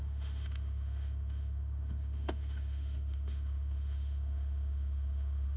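Maserati Levante Grand Sport S's 3.0-litre twin-turbo V6 idling with a steady low hum, and one sharp click about two and a half seconds in.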